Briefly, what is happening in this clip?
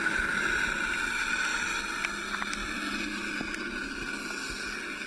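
Underwater sound picked up by a camera submerged over a coral reef: a steady, muffled drone with scattered sharp clicks.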